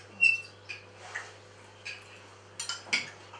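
Knives and forks clinking against china plates as several people eat, in scattered light clicks, with one brief ringing clink about half a second in.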